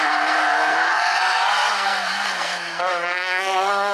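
Citroën C2 rally car engine revving hard through a tight hairpin. The revs sag about two seconds in, then climb again from about three seconds as the car accelerates away.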